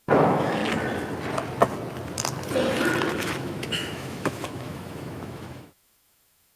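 Rustling and handling noise close to the ambo microphone, with a few sharp clicks and knocks, as a book or papers are moved at the lectern. It starts abruptly and cuts off suddenly.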